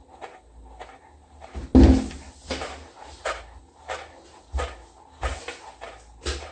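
A red high-heeled pump dangling from a nylon-clad foot, slapping and rustling against the heel in soft, repeated taps about once or twice a second, with one much louder thump a little over one and a half seconds in.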